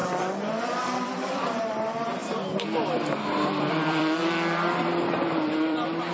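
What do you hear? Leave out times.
Fiat Seicento race car's small four-cylinder engine revving hard and constantly rising and falling in pitch, as it is driven through a tight course with repeated acceleration and braking.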